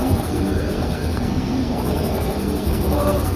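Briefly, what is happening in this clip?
Faber-Castell Ecolápis neon orange colour pencil scratching softly on paper as a circle is shaded in.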